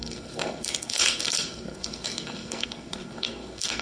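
Crackling and crinkling with several sharp clicks, the loudest burst about a second in: a grilled lobster tail's shell being cut and pulled open to get the meat out.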